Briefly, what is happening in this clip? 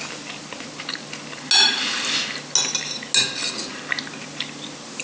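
A metal spoon scraping and clinking against a plate as it gathers up leftover rice and curry.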